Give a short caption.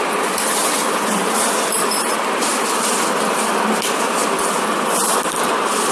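Steady hissing background noise with a few faint, short clicks.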